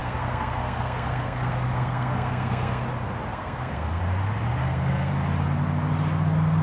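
Low engine hum, steady at first. About three and a half seconds in, a second, louder engine note comes in and slowly rises in pitch.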